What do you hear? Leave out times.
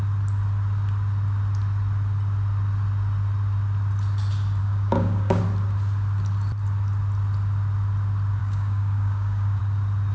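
A steady low hum throughout, with faint soft squishes and small clicks of rice being mixed and eaten by hand.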